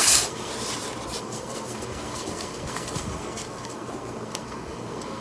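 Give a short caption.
Pokémon trading cards being handled.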